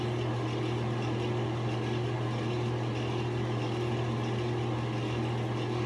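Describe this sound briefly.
Steady low machine hum, unchanging throughout, like a room fan or air-conditioning unit running.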